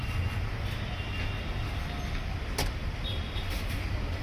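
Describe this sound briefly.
Steady low rumble of road traffic.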